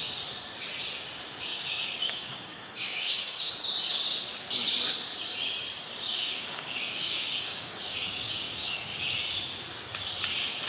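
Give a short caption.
Woodland insects keep up a steady, high-pitched buzzing trill.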